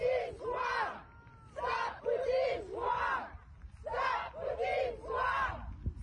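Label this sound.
crowd chanting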